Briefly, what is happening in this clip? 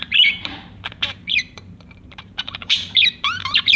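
Male budgerigar warbling and chattering at its own reflection in a hand mirror.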